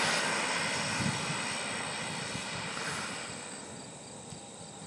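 Model jet's gas turbine running at low power, a rush with a thin high whine, fading steadily as the jet rolls away along the runway after landing.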